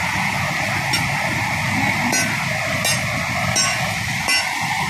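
Water rushing steadily over the steps of a weir. From about a second in, a short, sharp clicking beep cuts through it, repeating evenly about every three-quarters of a second and growing louder.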